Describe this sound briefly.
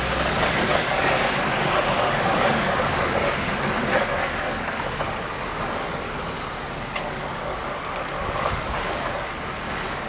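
Delivery truck engine running close by.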